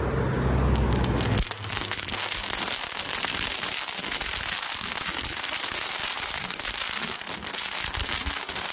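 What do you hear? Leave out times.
Ben 10 Candle firework tube spraying sparks: a steady hiss thick with fine crackling.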